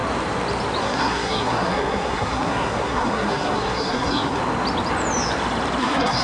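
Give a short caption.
Steady outdoor background noise with a faint, steady high whine.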